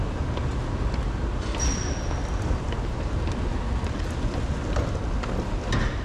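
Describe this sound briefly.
Subway station escalator running during a long ride down: a steady low rumble and hum.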